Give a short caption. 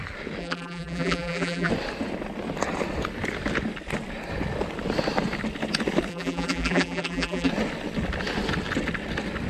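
Mountain bike riding over a rocky, gravelly trail: tyres crunching over stones, with frequent clicks and rattles from the bike and a low rumble of wind and ground noise.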